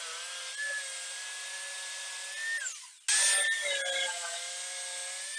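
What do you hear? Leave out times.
Jigsaw cutting plywood together with a handheld leaf blower running on low, blowing the sawdust off the cut: a steady motor whine over a hiss.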